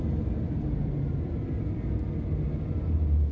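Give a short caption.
Scania L94UB bus's rear-mounted engine and drivetrain running as the bus drives, heard from inside the passenger cabin.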